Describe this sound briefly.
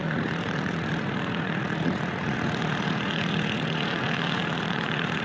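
Garden tractor engines idling steadily.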